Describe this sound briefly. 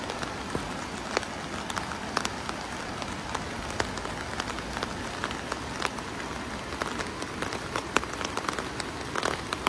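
Steady rain falling.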